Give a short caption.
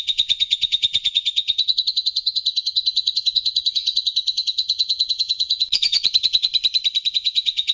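Eurasian tree sparrows chattering fast and without pause in a fight, as a loud, dense stream of high chirps.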